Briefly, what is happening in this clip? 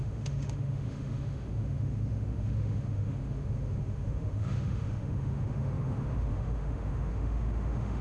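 A steady low rumble, like a vehicle engine running, with a few faint ticks.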